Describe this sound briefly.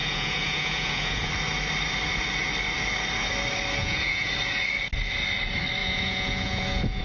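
Steady whining rush of airfield machinery running on a jet flight line.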